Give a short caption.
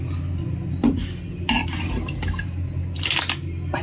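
A serving spoon ladling chicken korma gravy into a dish, with wet dripping and squishing. Several sharp clinks and taps of the spoon against the dish come through.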